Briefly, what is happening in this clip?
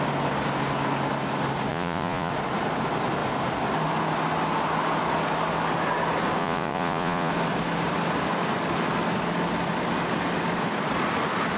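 Steady road, tyre and engine noise inside a car cruising at highway speed. A low hum under it shifts pitch a few times.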